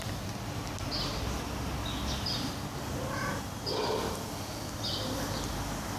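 Bird chirping, a short high chirp repeated about once a second over low street background noise, with a sharp click about half a second in and a brief louder noise about three and a half seconds in.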